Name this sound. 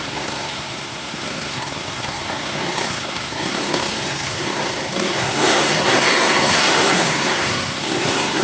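motorcycle engine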